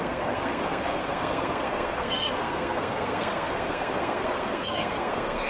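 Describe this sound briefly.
Steady rush of a waterfall, with about ten short, high bird chirps scattered over it.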